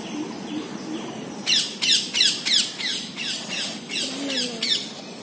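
A bird calling repeatedly: a fast run of short downward-sweeping squawks, about three a second, starting about one and a half seconds in.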